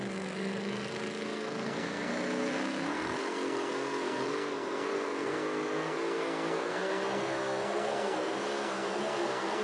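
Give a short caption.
Supercharged engine of a super modified two-wheel-drive pulling truck at full throttle dragging a weight-transfer sled.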